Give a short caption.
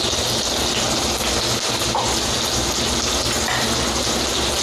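Chopped onions, green chillies and garlic sizzling in hot oil in an aluminium kadai, stirred with a metal ladle that scrapes and taps against the pan now and then.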